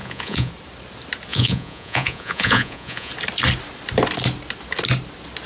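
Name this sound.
slime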